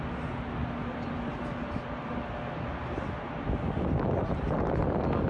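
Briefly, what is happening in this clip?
Steady outdoor noise with wind on the microphone and faint voices in the background.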